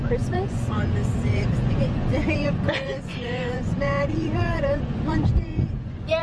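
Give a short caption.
A woman's voice inside a moving Hyundai car, over a steady low hum of road and engine noise in the cabin.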